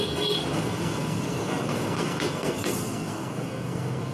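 Hands patting and slapping a round of dough flat on a floured table, with a run of four quick slaps about two seconds in, over a steady low background rumble.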